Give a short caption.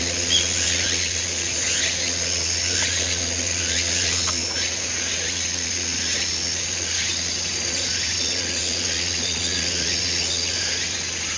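Insects chirping and trilling: steady high-pitched trills with rapid repeated chirps, over a low steady hum.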